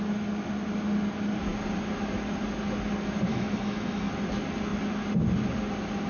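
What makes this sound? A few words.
MIG welder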